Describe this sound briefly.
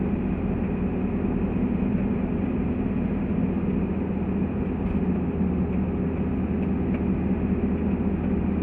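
Toyota Land Cruiser 70 cruising at steady road speed, heard from inside the cabin: an even engine drone with road and tyre noise.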